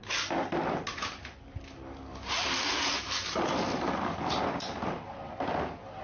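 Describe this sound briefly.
Infinity Nado battle spinning tops clashing in a battle arena. There are repeated sharp clacks as they hit each other and the arena wall, and several louder bursts of rapid grinding, rattling contact.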